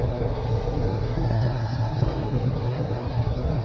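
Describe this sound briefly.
Steady rumble of wind and road noise on an action camera mounted on a moving bicycle, with tyres rolling over pavement.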